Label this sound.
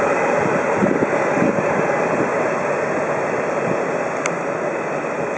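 electric locomotive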